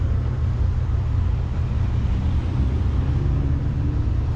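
Steady low rumble inside a car's cabin with the car stopped at a traffic light: engine idling under general cabin and traffic noise.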